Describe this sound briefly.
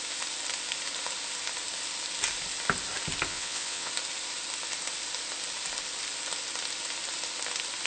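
Diced onion, celery and carrot sizzling steadily in hot oil in a Dutch oven, sweating until translucent.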